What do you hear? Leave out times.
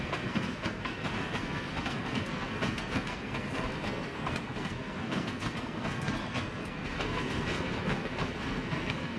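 A train running along the track: a steady rumble and rattle of wheels on rails that carries on without a break.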